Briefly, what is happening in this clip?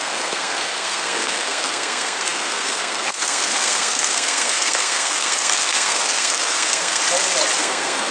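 Steady rush of water from a small waterfall running down a rock face.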